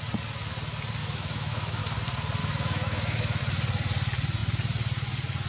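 A motor vehicle's engine running steadily off-scene with a fast low pulse, growing louder towards the middle and easing off near the end.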